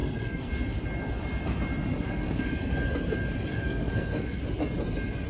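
Double-stack intermodal train's loaded container well cars rolling past at speed: a steady heavy rumble of steel wheels on rail with clickety-clack over the rail joints, and a thin steady high whine running over it.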